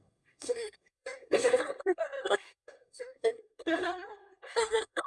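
Women laughing together, in many short, loud bursts of laughter.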